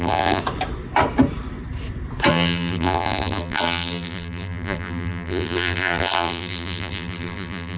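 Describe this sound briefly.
Ratchet wrench clicking in short bursts as it backs out the rusty bolt holding the fuel filter bracket.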